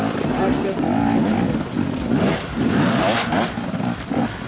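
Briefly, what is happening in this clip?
Several enduro dirt bikes revving hard, their engines rising and falling in pitch over and over as they climb obstacles.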